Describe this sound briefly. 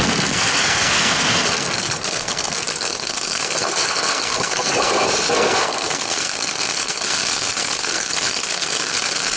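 Starget 'Flashing Light' ground fountain firework spraying sparks with a steady hissing rush and crackle.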